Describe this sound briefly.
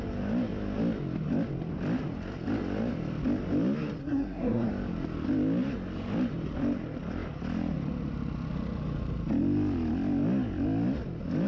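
Dirt bike engine being ridden hard on a trail, its pitch rising and falling again and again with the throttle, with rattling from the bike over rough ground.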